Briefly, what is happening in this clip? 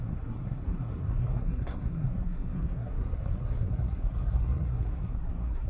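Steady low rumble of road and engine noise from a car driving on a freeway, heard inside the cabin, with a few faint ticks.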